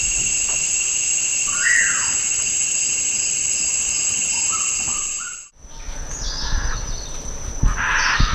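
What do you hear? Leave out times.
Rainforest ambience.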